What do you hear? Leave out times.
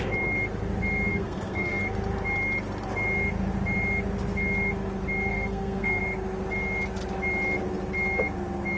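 Forklift engine running with its backup alarm beeping steadily in quick, even pulses.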